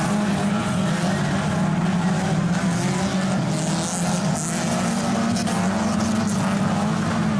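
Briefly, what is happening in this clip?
Several old stock cars' engines revving hard together on a dirt track, pitch rising and falling as they accelerate and collide, loud and continuous.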